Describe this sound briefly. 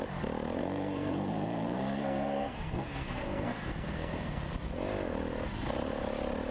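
Honda CRF250R's single-cylinder four-stroke engine under hard riding, revving up and dropping back again and again as the rider accelerates, shifts and rolls off for turns.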